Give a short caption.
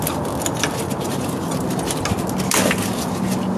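Light clicks and rattles of plastic wiring-harness connectors and wires being handled, over a steady background hiss.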